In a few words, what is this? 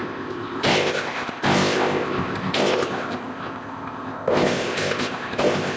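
fireworks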